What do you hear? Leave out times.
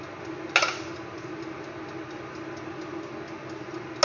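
Serving spoon clinking and scraping against a metal pot and glass baking dish as bechamel sauce is scooped out and spread.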